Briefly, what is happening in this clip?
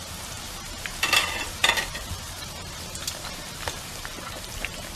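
Tempura-battered catfish frying in hot oil in a wok: a steady sizzle with scattered crackles and pops.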